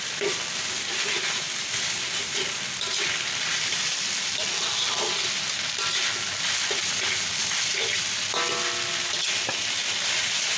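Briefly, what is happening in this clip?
Mee goreng noodles sizzling in a hot wok just after a splash of water, with a metal spatula repeatedly scraping and knocking against the wok as the noodles are tossed.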